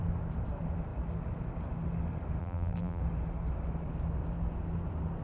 Osaka, Kita, Sugaharacho, canal bank - resting man with a radio
recording on a water canal bank, pulsating, dense, continuous city ambience, sounds like a huge fan. passing boat, water splashing, construction workers, walking couples - suits, big sunglasses, hushed conversations words. suspicious glimpses at the recorder. and the gaijin phonographer. then a 180-degree turn. a few older man warming their bones in first blasts of spring sun. one of them listening to small, ultra lo-fi, portable radio. sudden bike roar from the bridge above strangles the relaxing, lethargic space and wraps and puts the recording to an end.